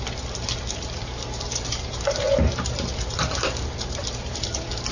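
Fried rice sizzling gently in an electric skillet with scattered small pops and crackles as wooden spatulas turn it, over a steady low hum. There is one dull knock about two and a half seconds in.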